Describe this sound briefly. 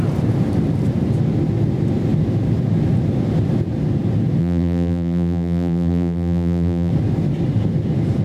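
Steady low cabin noise inside a Boeing 777-300ER in descent: the rush of air and engine noise heard from a window seat, unchanging throughout.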